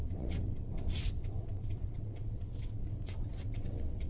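Fingers stirring rice and toasted vermicelli in a plastic colander, giving a series of short, dry rustles over a steady low hum.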